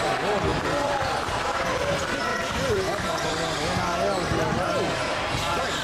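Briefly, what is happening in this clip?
Basketball being dribbled on a hardwood gym court, with short sneaker squeaks and players and spectators calling out over a steady background of voices in the hall.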